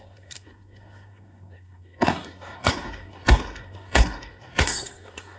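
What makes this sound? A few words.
gunshot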